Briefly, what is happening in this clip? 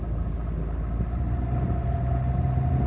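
Suzuki Grand Vitara driving on a gravel track, heard from a roof-mounted camera: steady engine rumble and the rough noise of tyres on gravel.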